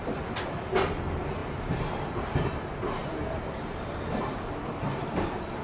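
Passenger train noise heard at an open coach doorway: a steady low rumble with a few sharp clacks scattered through it.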